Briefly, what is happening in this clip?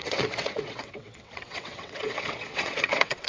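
Small metal clicks and rattles of bolts, washers and nuts being handled and fitted by hand into the corrugated steel panels of a raised garden bed.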